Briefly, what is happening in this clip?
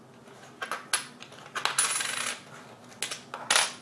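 Canadian silver half-dollar and quarter coins being slid, picked up and set down on a wooden tabletop.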